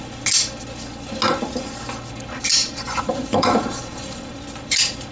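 Kubey KU203 flipper knives' D2 blades being flicked open on their bearing pivots, giving five sharp metallic snaps about a second apart as each blade locks.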